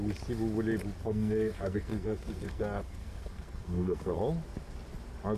Champs à Nabord aux Panrées - Cornimont, France
26 October 2012